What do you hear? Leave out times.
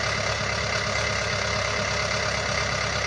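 Case 1845C skid steer's four-cylinder diesel engine running at a steady speed while the loader arms raise and lower the bucket.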